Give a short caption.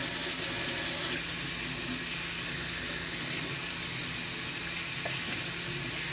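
Water running from a single-handle faucet into a sink and splashing as soapy, lathered hands and wrists are rinsed off under the stream.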